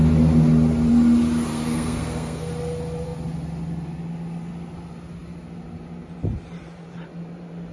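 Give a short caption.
ScotRail Class 170 Turbostar diesel multiple unit's underfloor diesel engines working under power as the train pulls away from the platform. The steady engine note grows louder.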